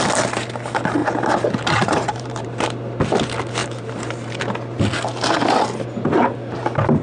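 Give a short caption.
Plastic shrink wrap and foil trading-card packs crinkling, rustling and scraping as wrapped boxes and packs are handled and slid across a table, in irregular bursts.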